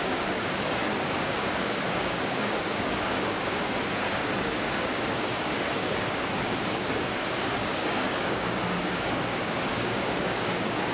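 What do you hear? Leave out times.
Steady, loud roar of fish-processing machinery on a ship's factory deck, an even wash of noise with no rhythm or change.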